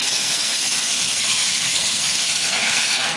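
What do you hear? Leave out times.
Glassblowing torch flame hissing steadily as it heats a borosilicate glass tube.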